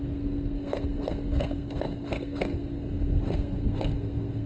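Airsoft guns firing single shots during a game: about eight sharp cracks over three seconds, roughly three a second, with a short pause before the last two.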